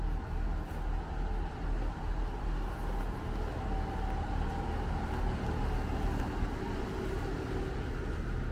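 KiHa 100-series diesel railcar idling with its engine running, a steady low rumble.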